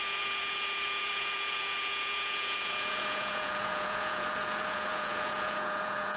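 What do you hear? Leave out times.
Steady jet aircraft noise in flight.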